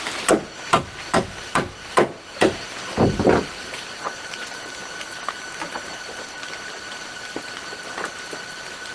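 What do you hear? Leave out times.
Machete chopping into the edge of a wooden floor plank.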